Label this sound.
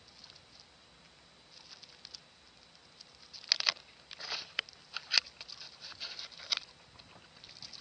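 scratching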